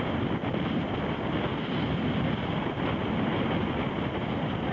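Steady, loud wind buffeting the microphone over water rushing past the hull of a racing sailboat sailing heeled over in choppy water.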